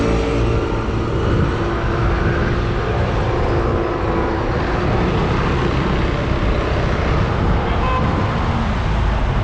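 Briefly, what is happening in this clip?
Street traffic: a steady low rumble of passing cars.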